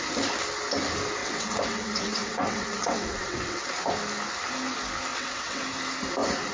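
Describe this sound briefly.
Wooden spatula stirring chopped garlic and ginger frying in oil in a kadai: irregular soft taps and scrapes of the spatula against the pan over a faint sizzle.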